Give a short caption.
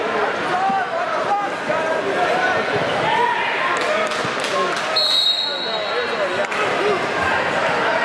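Crowd of spectators and coaches in a large hall, many voices shouting and chattering over one another.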